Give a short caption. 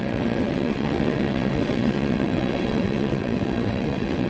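Freight train of tank cars and covered hopper cars rolling past.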